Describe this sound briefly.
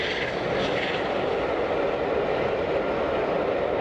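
Three-cylinder A1 Pacific steam locomotive 60163 Tornado hauling an eleven-coach train.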